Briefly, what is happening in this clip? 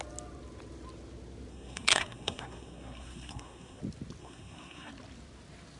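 Small water sounds of hands working in shallow water, sloshing and dripping.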